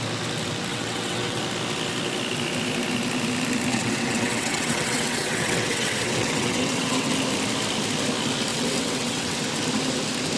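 N-scale model train running along the track, a diesel locomotive pulling freight cars: a steady running noise of motor and wheels on rail, with a faint whine that dips and rises about halfway through.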